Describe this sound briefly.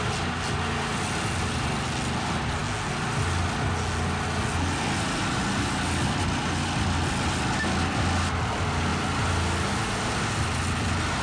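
Lumag stump grinder's engine running steadily under load as its cutter wheel grinds into a tree stump.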